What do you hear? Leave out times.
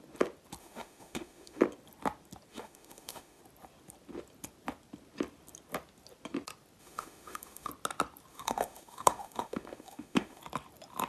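Chewing and crunching on a lump of grey clay.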